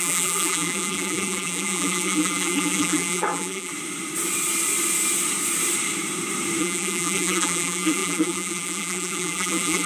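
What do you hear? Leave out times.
Sawmill saw running steadily while timber is pushed through it on the saw bench.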